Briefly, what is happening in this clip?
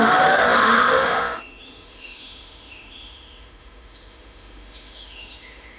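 Opel Kadett C Coupé rally car's engine revving hard under full throttle.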